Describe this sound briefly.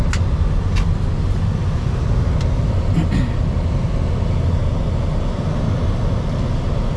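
Road and engine noise heard from inside a car's cabin while driving slowly: a steady low rumble, with a few scattered short clicks.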